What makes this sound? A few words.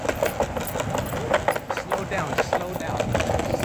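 people talking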